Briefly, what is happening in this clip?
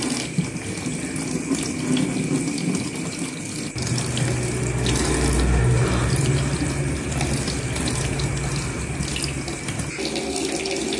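Kitchen tap running steadily into a stainless steel sink, the water splashing over hands being washed under the stream.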